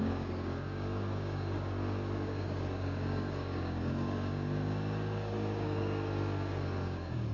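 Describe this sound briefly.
Quad (ATV) engine under load, its revs climbing early as it pulls up a hill, holding steady.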